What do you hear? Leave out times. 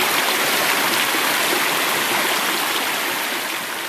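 Creek water rushing steadily over rocks.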